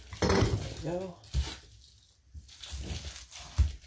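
Plastic shrink-wrap crinkling as it is pulled off a hardback book, with a few sharp knocks of the book being handled on a countertop, the loudest about half a second in.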